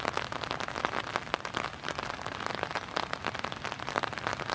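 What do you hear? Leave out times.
Rain falling on an umbrella: a steady, dense rattle of many small raindrops hitting the fabric.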